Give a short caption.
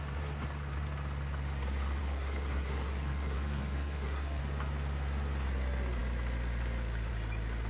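Diesel engine of a small Komatsu crawler bulldozer running steadily as it pushes soil.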